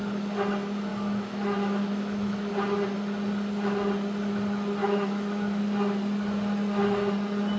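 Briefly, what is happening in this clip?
A CNC 3040 router's spindle runs with a steady hum.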